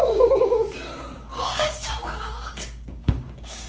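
A child laughing: a pitched laugh right at the start that falls in pitch over about a second, then breathy bursts of laughter, with a sharp click a little after three seconds.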